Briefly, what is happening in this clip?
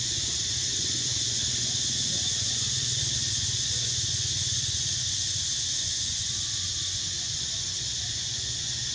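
A steady, high-pitched insect chorus, an even drone that never lets up, over a low outdoor rumble.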